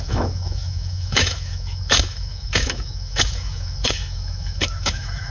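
A hand tool chopping, about seven sharp strikes roughly two-thirds of a second apart, over a steady high insect buzz.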